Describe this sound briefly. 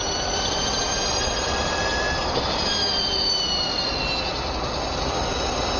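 Electric motor and differential of a 1969 MGB roadster whining while driving, picked up loudly by a microphone beside the diff and motor.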